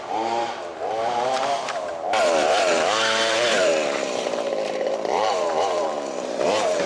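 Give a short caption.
Small two-stroke nitro engine of a radio-controlled monster truck, repeatedly revving up and easing off in a high buzzing note.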